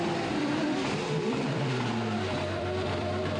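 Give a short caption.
900 hp turbocharged Toyota 2JZ straight-six in a drift car, heard from inside the cabin. It revs hard with its pitch rising and falling.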